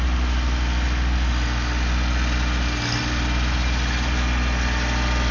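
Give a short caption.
Kubota tractor's diesel engine running steadily as it works a dirt pile, with a deep steady rumble that briefly dips a few times.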